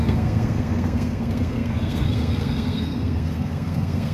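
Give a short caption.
Steady low rumble of a moving vehicle.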